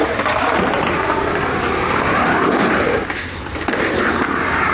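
Skateboard wheels rolling and carving across a concrete bowl, a continuous rushing roar that swells and fades as the rider speeds up and slows, with one sharp clack about four seconds in.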